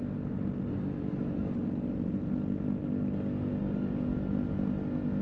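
Vespa Sprint 150 scooter's single-cylinder four-stroke engine running at a steady cruise, heard from a camera mounted on the scooter, with wind rumbling on the microphone.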